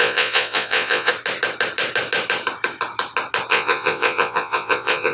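A wooden paddle stick tapping quickly and evenly against the soft clay wall of a slab-built box, about seven taps a second, paddling the wall even and compact where a hole was filled in.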